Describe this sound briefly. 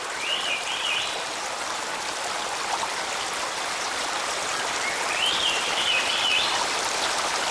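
Shallow woodland stream running over gravel, a steady watery hiss that fades in gradually.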